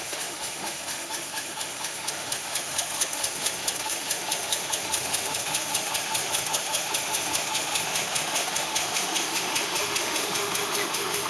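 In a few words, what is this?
diesel locomotive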